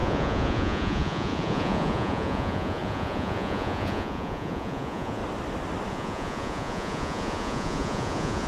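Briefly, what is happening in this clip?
Small surf breaking and washing up a sandy beach: a steady rush of water that swells louder now and then as waves come in.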